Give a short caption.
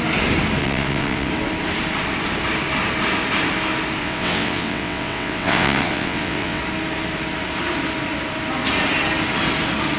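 Horizontal metal band saw with automatic angle rotation running with a steady machine hum.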